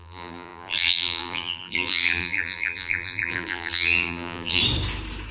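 Canaries chirping in their cages: several short falling chirps, with a quick run of repeated notes from about one and a half to three and a half seconds in.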